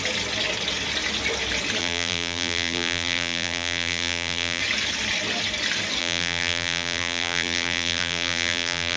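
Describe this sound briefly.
Chicken potli deep-frying in hot oil: a steady sizzling hiss with fine crackles, growing a little louder as the oil temperature is raised.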